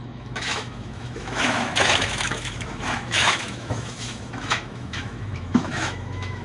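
Wet concrete tipped from a bucket into a steel-reinforced column form, slopping and splattering in several separate splashes.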